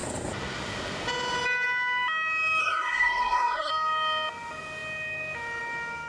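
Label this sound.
police siren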